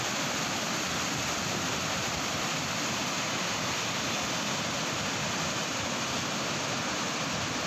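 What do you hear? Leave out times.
Whitewater mountain river rapids rushing over boulders: a loud, steady roar of churning water.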